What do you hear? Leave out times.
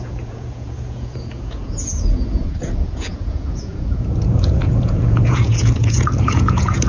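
A cat chewing grass close to the microphone.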